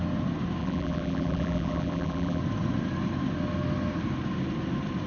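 Kubota DC-93 crawler combine harvester's diesel engine and machinery running steadily as it cuts rice: an even drone with a faint steady whine above it.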